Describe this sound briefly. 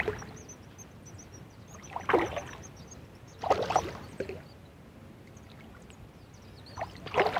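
A hooked boga splashing at the water's surface.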